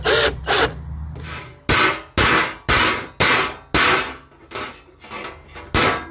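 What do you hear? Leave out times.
Cordless drill-driver driving screws into wood in a few short bursts.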